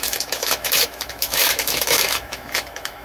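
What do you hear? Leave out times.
Plastic candy bag crinkling as a gummy is picked out of it.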